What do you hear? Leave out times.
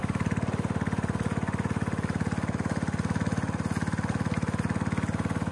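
Small boat motor running steadily at speed, pushing a wooden dugout canoe, with a fast, even engine beat throughout.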